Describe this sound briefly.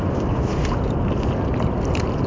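A kayak moving across open water: a steady rush of water along the hull.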